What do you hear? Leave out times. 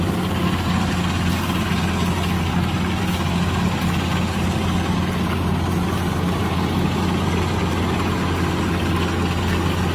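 Kubota DC-105X combine harvester's diesel engine running steadily while the machine cuts rice, a low even drone with no change in speed.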